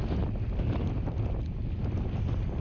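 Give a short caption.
Heavy wind buffeting the microphone of a camera on a mountain bike rolling fast downhill on pavement, mixed with tyre noise and scattered light clicks and rattles from the bike.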